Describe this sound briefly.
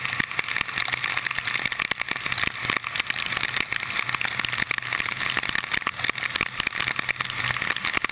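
Car driving on a rain-soaked road in heavy storm rain, picked up by a hood-mounted camera: a steady rush of wind, rain and tyre spray, with a faint low engine hum underneath.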